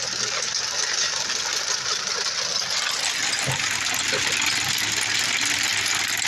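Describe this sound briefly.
The ground-driven mechanism of a 1920s McCormick Deering corn binder clattering as it cuts standing corn, over the steady hum of an engine running.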